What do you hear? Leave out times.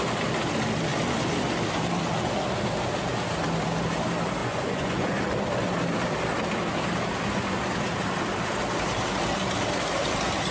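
Toy electric trains running on tinplate three-rail track.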